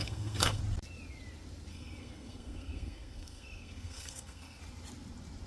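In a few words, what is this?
bird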